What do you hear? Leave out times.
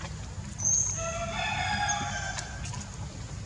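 Outdoor ambience.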